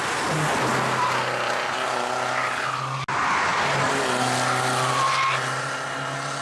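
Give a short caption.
BMW E46 rally car's engine being driven hard, revs rising and falling through gear changes, with some tyre squeal. It comes in several short passes, each cut off suddenly.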